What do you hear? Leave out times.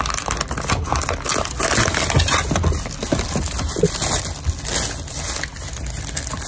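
Rustling and crinkling of packaging as a small cardboard box is opened and a charger base is pulled out of its plastic wrapping bag. The sound comes in irregular handling rustles and scrapes, with a few sharper snaps.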